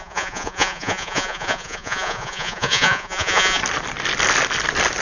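Plastic courier mailer bag crinkling and rustling as hands handle it and work its seal open, with louder crackling in the last couple of seconds.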